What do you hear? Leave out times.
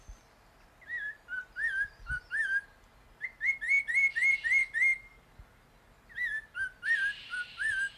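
Chestnut-hooded laughingthrush singing.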